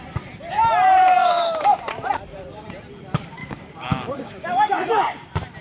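A volleyball struck several times during a rally, each hit a sharp slap, with a long loud shout about half a second in and more shouting from players and spectators.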